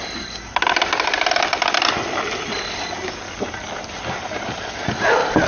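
Plastic toy push lawn mower giving a rapid clicking rattle for just over a second as it is pushed over grass.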